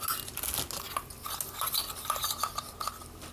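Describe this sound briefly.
Foil booster packs and plastic packaging crinkling as a Poké Ball tin is unpacked.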